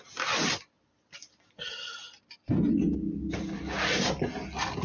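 Cardboard beer box and cans being handled and rummaged through: rubbing and scraping noises, with a sudden louder, lower scraping drone starting about two and a half seconds in.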